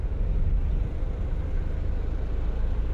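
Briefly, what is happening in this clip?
Street traffic ambience.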